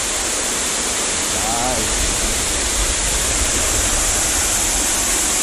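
Small waterfall cascading over rocks into a shallow pool: a steady rushing of falling water.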